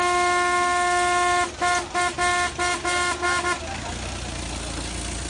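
Vehicle horn blowing one long, steady blast of nearly two seconds, then a quick string of short toots at the same pitch.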